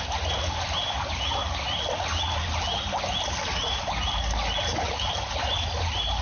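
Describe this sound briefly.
Stream water trickling and flowing.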